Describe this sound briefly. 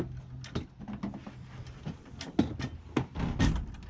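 A plastic pet carrier being handled and closed up, giving a run of irregular knocks and clicks.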